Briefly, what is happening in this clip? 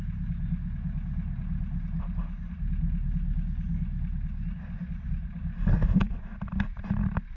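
Vehicle engine idling with a steady low hum.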